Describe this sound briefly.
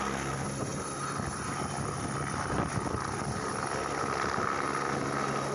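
Single-engine turbine helicopter at full power as it lifts off and flies away: a steady rotor beat with a steady high whine over it.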